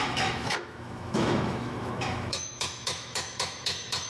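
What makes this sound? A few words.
hammer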